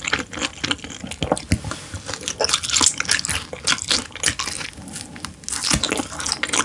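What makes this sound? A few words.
chewing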